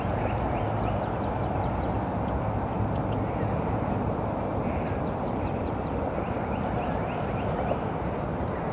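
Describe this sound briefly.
Outdoor ambience: a steady hiss with scattered bursts of rapid, high-pitched chirping from small animals.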